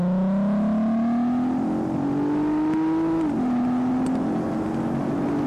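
Volkswagen Golf R32's 3.2-litre VR6 engine through a Scorpion non-resonated exhaust, heard from inside the cabin, revving up under hard acceleration. The pitch drops sharply at an upshift about three and a half seconds in, then climbs again. It is loud enough to distort the recording.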